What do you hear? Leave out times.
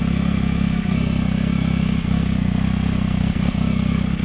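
Triumph Tiger 800 XC's three-cylinder engine idling through a Black Widow oval aftermarket end can.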